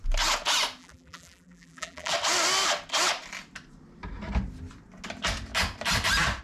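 Electric drill run in several short bursts, stopping and starting, with its chuck on a front suspension swivel that is being lapped in with grinding paste.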